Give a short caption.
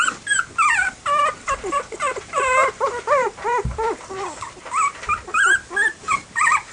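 Three-week-old Tibetan Terrier puppies whimpering and squeaking.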